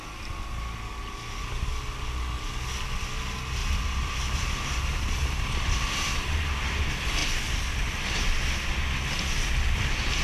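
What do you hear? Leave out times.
Wind buffeting the microphone of a motoring inflatable boat, with water rushing and slapping against the hull and the boat's engine running underneath.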